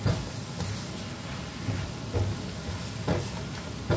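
Stir-frying in a wok: a spatula scraping and turning vegetables and pork over a steady sizzle, with sharper knocks of the spatula against the pan about once a second.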